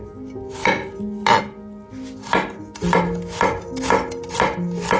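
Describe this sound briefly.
Chef's knife cutting garlic cloves on a wooden cutting board.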